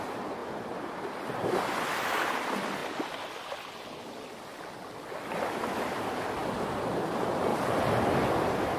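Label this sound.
waves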